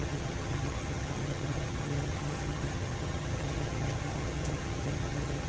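Steady air-conditioning and ventilation noise with a low rumble inside a Boeing 737-800 cockpit, engines not yet started.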